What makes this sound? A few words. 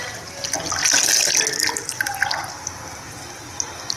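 pouring liquid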